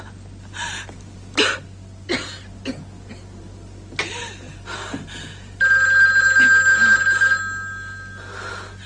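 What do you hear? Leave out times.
A woman panting and gasping in short heavy breaths.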